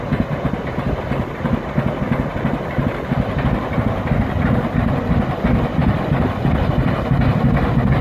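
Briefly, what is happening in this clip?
Rumely tractor's engine running with a steady, slow beat of evenly spaced firing pulses, growing louder as the tractor drives out of the shed and nears.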